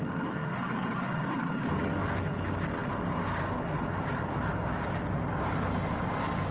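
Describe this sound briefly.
Steady drone of aircraft engines in flight.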